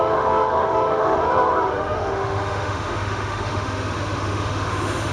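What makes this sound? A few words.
train horn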